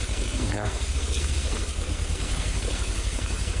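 Kawasaki Ninja 300's parallel-twin engine running at low revs, a steady low pulsing, as the bike rolls slowly over a rough gravel track.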